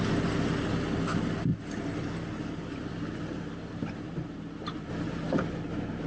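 Sherp amphibious ATV's diesel engine running steadily, with one sharp knock a little under one and a half seconds in and a few lighter clicks later.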